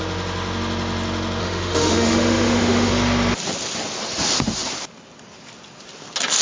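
Case 410 skid steer's diesel engine running steadily, stepping up in pitch as the throttle is raised, then stopping abruptly about halfway through. A single thump follows a second later, then faint scraping and knocks.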